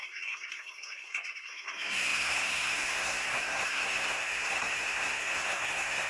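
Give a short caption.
Dishwasher wash spray heard from inside the tub.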